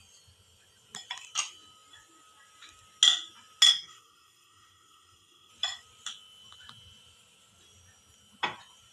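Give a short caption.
Steel spoon clinking against a glass bowl and a steel plate while coconut filling is scooped out and spread on dough: about ten sharp, ringing clinks at irregular intervals.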